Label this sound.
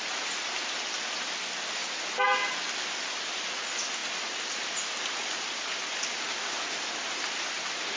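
car horn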